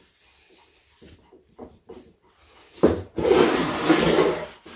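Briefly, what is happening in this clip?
Wet scouring pad scrubbing a slate clock case: faint scattered scrapes.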